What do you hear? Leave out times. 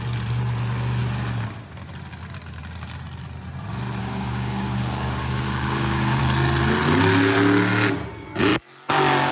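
Monster truck engine at full throttle.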